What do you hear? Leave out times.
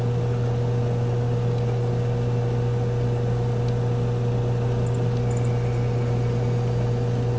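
Steady low mechanical hum with a fixed higher tone above it, unchanging in level and pitch.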